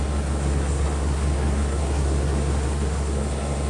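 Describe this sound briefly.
A heavy engine running steadily with a deep, even drone and a constant hiss over it.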